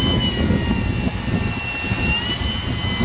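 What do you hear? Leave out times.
Electric motor and propeller of a radio-controlled gyrocopter whining in flight, the pitch stepping up and down several times as the throttle changes.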